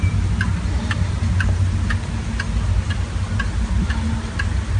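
Warmink Zaanse weight-driven wall clock ticking steadily, about two ticks a second, over a low steady hum.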